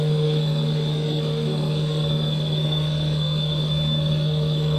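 Twin-shaft continuous paddle mixer running with a loud, steady hum from its geared drive motor, its paddles churning wet, lumpy material.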